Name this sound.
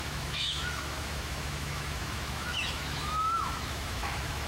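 parakeet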